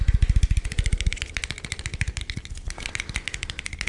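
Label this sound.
camera lens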